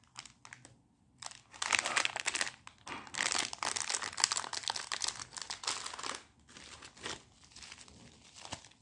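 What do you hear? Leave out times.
Packaging being handled and opened, crinkling and tearing irregularly, with a few sharper crackles.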